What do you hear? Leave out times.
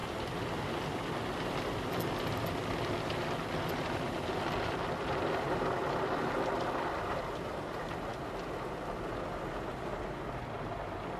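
Automated tunnel car wash heard from inside the car: water spray and soapy cloth brushes scrubbing over the windshield and body, over the steady rumble of the wash machinery.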